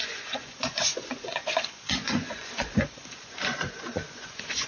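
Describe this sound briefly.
Small clicks and rustles as a vinyl piece and metal rivet parts are fitted under a hand-operated snap press.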